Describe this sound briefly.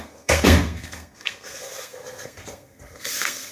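Sheet of paper being folded and creased by hand on a plastic tray: soft crackling rustle.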